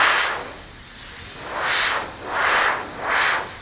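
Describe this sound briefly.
Airbrush spraying paint in short passes.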